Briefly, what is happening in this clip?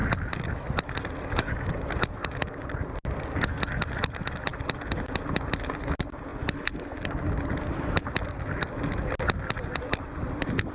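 Mountain bike ridden over rough ground: continuous tyre and trail noise with a dense run of sharp rattling clicks, and wind buffeting the microphone.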